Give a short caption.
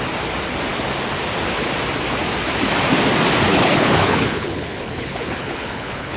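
Small ocean waves breaking and washing in.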